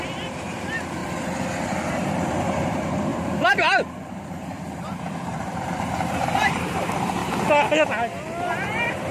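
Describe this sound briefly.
Rice combine harvester engine running steadily.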